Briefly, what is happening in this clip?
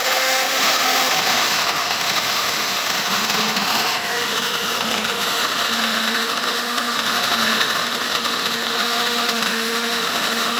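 Countertop electric blender running, its motor blending ice cubes and fruit into a smoothie.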